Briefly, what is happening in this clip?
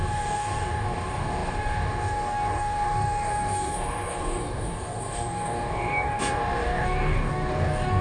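Isuzu minibus engine and road noise heard from inside the passenger cabin: a steady droning hum.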